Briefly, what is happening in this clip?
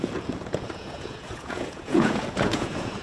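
Heavy soft-top fabric rustling and flapping as it is unfolded and shifted around by hand, in several irregular bursts.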